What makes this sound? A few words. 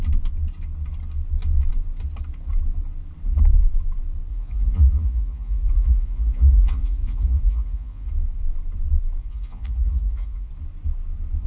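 wind and waves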